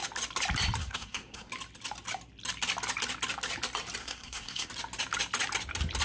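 Wire whisk beating eggs and cream in a glass bowl: rapid, steady clicking of the wires against the glass, with two soft low thuds, about half a second in and near the end.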